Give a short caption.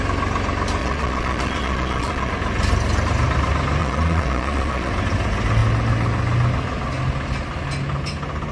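Swaraj 855 FE tractor's three-cylinder diesel engine running steadily while the tractor drives along in first gear.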